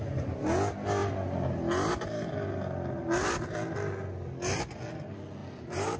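Sports car's engine idling and revved in about six short throttle blips, each a quick rising rev that drops back to a low idle, heard at the exhaust tips.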